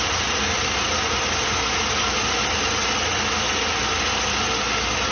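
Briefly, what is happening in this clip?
Mechanical battery-recycling machinery running steadily while crushed alkaline batteries are processed: a continuous machine hum with a few steady tones.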